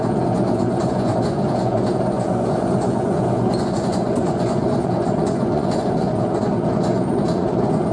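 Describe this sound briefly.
ET2M electric train running at speed, heard inside the carriage.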